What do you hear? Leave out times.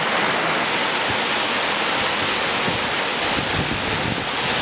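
Waterfall and the stream below it, white water rushing over rocks in a loud, steady rush. The tone shifts slightly a few times.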